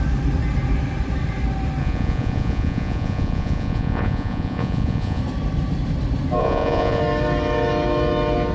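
CSX freight train of autorack cars rolling past with a steady low rumble from the wheels on the rails. About six and a half seconds in, the locomotive's horn sounds one long chord for about two and a half seconds.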